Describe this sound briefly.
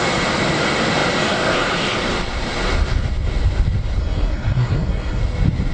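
Airbus A321-200 twin jet engines running at taxi power: a steady whine whose pitched tones sink slightly as the airliner turns.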